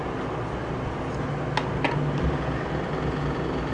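Steady low background hum and hiss of room noise, with two faint short clicks about halfway through.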